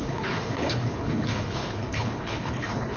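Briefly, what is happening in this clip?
Pani puri being eaten: crisp puris crunched and chewed with wet, slurping mouth noises and scattered small clicks.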